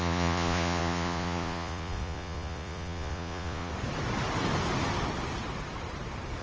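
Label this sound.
sea waves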